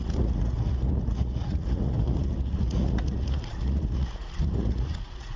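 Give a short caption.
Wind buffeting the camera microphone and the rumble of a Scott Scale 960 hardtail mountain bike's tyres on a dirt forest trail.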